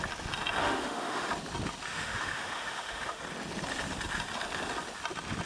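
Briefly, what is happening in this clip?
Skis scraping and carving over packed snow through a run of turns.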